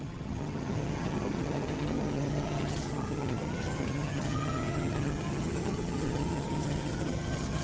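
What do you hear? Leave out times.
Neoplan/ΕΛΒΟ N4007 city bus heard from inside the cabin while under way.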